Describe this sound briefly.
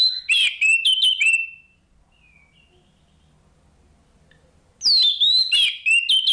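Orange-headed thrush singing: a few short high calls.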